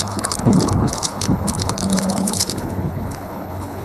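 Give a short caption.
Release backing being picked at with a knife tip and peeled off a strip of Flashband self-adhesive flashing tape: irregular small crackles and scrapes, with a low steady hum underneath.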